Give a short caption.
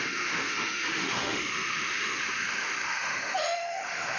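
A large coach bus's engine running as the bus rolls slowly past at close range.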